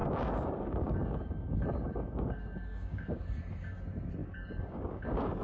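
Low, continuous rumble of a train approaching on the rail line, rising and falling in loudness.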